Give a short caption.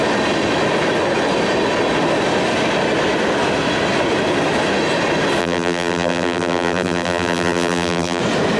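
Freight train's covered hopper cars rolling past at close range: a steady, loud rumble of steel wheels running on the rails.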